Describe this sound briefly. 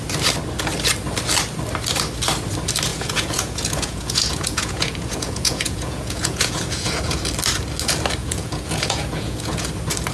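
A sheet of paper crinkling and rustling in the hands as it is folded and creased: faint, irregular crisp crackles.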